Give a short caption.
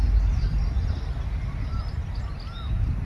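Wind buffeting the microphone in a low, uneven rumble, with birds chirping and calling over it.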